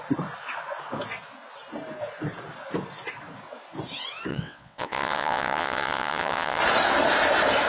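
Footsteps on a wooden deck, about two a second, with a bird chirping a few times around three and a half seconds in. About four and a half seconds in, a louder, steady hiss of outdoor background noise suddenly takes over, picked up by an outdoor security camera's microphone.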